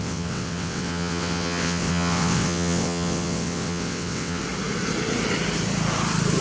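Steady low rumble of distant engine traffic, swelling twice as vehicles pass.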